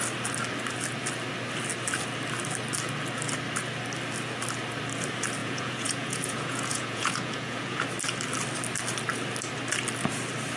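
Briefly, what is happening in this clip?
Open-mouthed chewing of a soft carrot cake cupcake with cream cheese frosting, close to the microphone: irregular mouth clicks and smacks over a steady hiss.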